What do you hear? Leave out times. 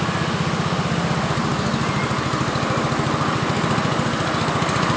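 The small internal-combustion engine of a diesel-outline miniature locomotive running steadily as it hauls a passenger train.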